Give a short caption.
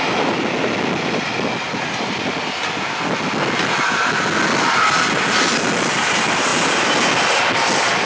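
Electric locomotive-hauled passenger train rolling through a set of points, its wheels clicking over the rail joints and crossings and getting louder as it comes close.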